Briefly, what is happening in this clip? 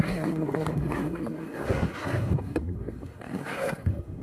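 Spinning fishing reel being cranked against a hooked fish, a rough ratcheting whir from the turning reel.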